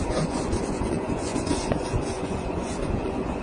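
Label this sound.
oil pastel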